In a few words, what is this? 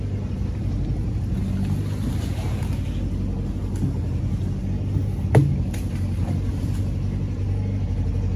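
outboard motor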